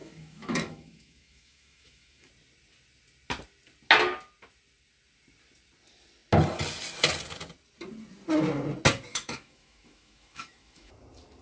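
Metal clanks and clattering from the oven door of a sheet-metal wood-burning stove being opened and handled: a few separate knocks, with the longest and loudest clatter about six seconds in.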